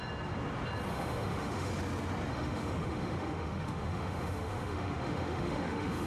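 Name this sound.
crossing bell, train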